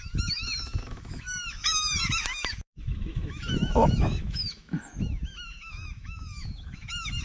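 A large flock of waterbirds calling continually overhead: many overlapping, repeated honking cries, over a low rumbling noise. The sound drops out for a moment about two and a half seconds in.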